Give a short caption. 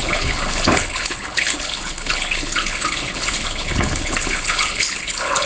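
Tap water running and splashing over peeled cassava pieces as they are rinsed by hand over a plastic bowl in a stainless steel sink, with a couple of short knocks.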